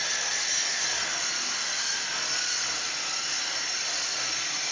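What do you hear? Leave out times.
Handheld angle grinder with a sanding disc running continuously while grinding a terrazzo floor: a loud, steady hiss of the disc on the stone over a motor whine that drifts slightly in pitch.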